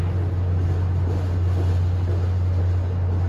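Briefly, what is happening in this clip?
Loud, steady low drone of a running engine, holding one pitch without change.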